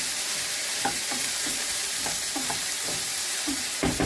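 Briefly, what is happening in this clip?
Potatoes with onion and garlic frying and sizzling in a pan, stirred and scraped with a utensil.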